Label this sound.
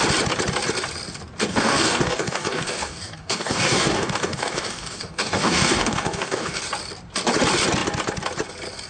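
lawnmower engine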